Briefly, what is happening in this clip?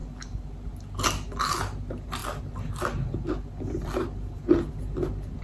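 A person chewing a bite of breaded mozzarella cheese stick, crisp outside and soft inside.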